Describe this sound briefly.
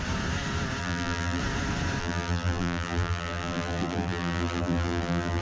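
Rotax 125cc single-cylinder two-stroke kart engine running at high revs on track, its pitch climbing slowly as it pulls through the gears-free drive.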